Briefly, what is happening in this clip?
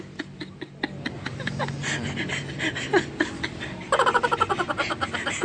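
A man laughing hard in rapid, breathless bursts.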